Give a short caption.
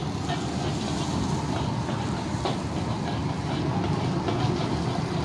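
Capcay stir-frying in a hot wok: food sizzling steadily while a metal spatula scrapes and clicks against the wok.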